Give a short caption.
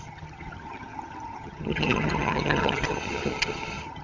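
Scuba diver breathing through a regulator, heard underwater.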